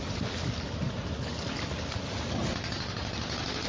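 A steady low rumble, then, about three seconds in, the rapid, even chugging of a boat engine starts up, about a dozen beats a second.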